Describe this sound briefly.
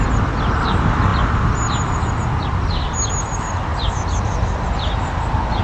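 Small birds chirping and singing: many short high chirps and a few quick trills, over a low steady rumble.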